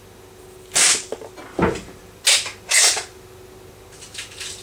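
Baikal IZH MP-53M spring-piston air pistol (.177) firing at a paper target, its spring freshly bevelled and greased with moly: a sharp crack about a second in and two more loud cracks about half a second apart near the middle, with smaller clicks and a low thump between them. Softer mechanical clicks follow near the end.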